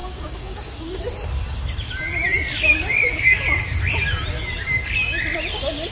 Maribor, Vinarje - after the rain
small valley, after the rain, crickets, birds, distant thunder, voices of nearby houses, a car.
(SD702, AT BP4025)
30 May, ~19:00